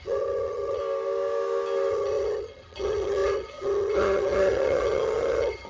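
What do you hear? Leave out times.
Steam train of empty log flatcars rolling past, the wheels clacking over the rail joints.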